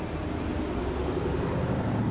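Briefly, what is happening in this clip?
Car engines in street traffic: a deep, steady engine rumble from a car crossing close by.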